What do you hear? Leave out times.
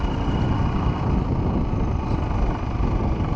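Off-road motorcycle engine running steadily while the bike rides along a grassy track.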